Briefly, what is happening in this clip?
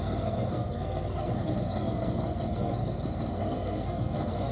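Mazda 767B's RE13J four-rotor rotary racing engine idling loudly and steadily, the car standing still.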